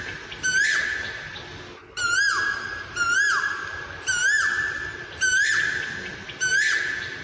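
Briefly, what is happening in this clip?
Asian koel calling.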